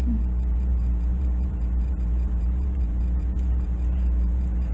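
Steady low hum over faint background hiss, with nothing else happening: room tone.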